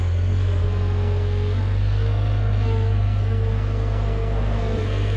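Skid steer loader's engine running steadily at working speed close by, a loud even hum with a steady whine over it.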